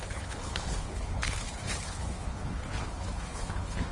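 Gloved hands digging and sifting through loose potting soil on a plastic tarp, soft rustling and crunching with a few sharp ticks, over a steady low rumble.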